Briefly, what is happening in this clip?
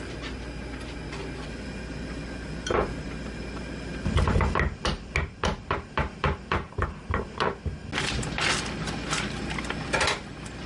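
A kitchen knife chopping onion on a wooden cutting board.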